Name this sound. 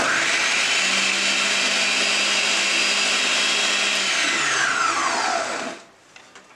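food processor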